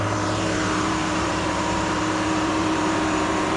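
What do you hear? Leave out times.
MKT V-5E vibratory pile hammer with a timber pile clamp running on test.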